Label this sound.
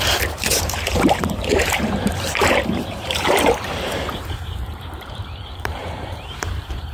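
water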